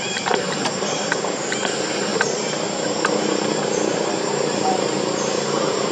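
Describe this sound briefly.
Insects, crickets or cicadas, shrilling steadily at a high pitch.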